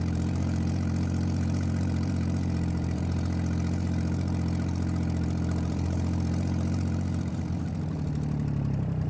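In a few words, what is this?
boat engine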